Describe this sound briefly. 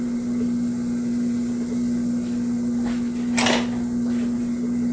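Steady electric motor hum of a countertop ice cream maker churning.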